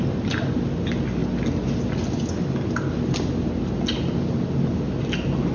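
Close, quiet eating sounds: chewing and wet mouth smacks mixed with the small cracks and snaps of boiled crawfish shells being peeled by hand, with a sharper snap about three seconds in.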